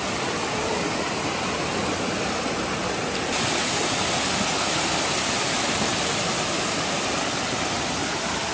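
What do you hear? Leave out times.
Steady rush of a shallow mountain stream flowing over rocks and a small cascade.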